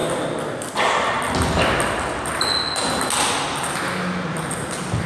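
Table tennis rally: a plastic 40+ ball clicking sharply off the rackets and bouncing on the table, a string of irregular hits, some with a brief high ring, echoing in a large hall.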